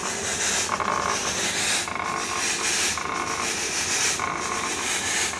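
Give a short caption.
Electric sanitizer fogging machine running as it blows out mist.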